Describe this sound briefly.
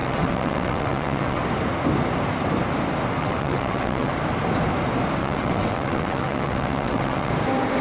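Fire engine running loud and steady, a constant engine noise with no siren.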